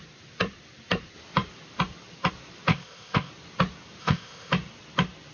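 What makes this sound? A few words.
knocking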